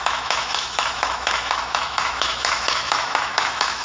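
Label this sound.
clapping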